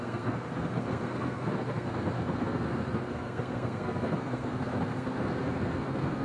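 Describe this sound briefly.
MV Agusta F4 750 Oro's inline-four engine running under way.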